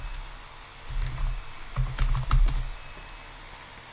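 Computer keyboard typing: a few separate key clicks, then a quick cluster of keystrokes a little past two seconds in.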